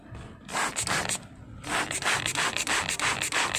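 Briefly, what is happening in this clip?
Plastic trigger spray bottle pumped rapidly and repeatedly, each pull a short hiss of mist.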